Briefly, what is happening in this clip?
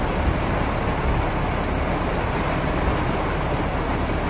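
Heavy rain falling steadily on open ground, a constant hiss.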